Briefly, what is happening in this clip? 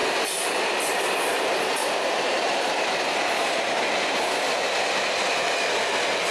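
Level-crossing warning bell chiming in two repeated tones.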